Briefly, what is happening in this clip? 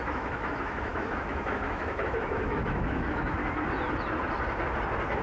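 Distant double-headed steam locomotives, LMS 6100 Royal Scot and 45231 Sherwood Forester, working a train, heard as a steady rush of exhaust and train noise.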